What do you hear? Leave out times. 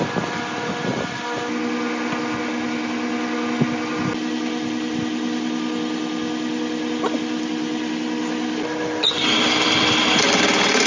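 Large wood lathe running with a steady hum.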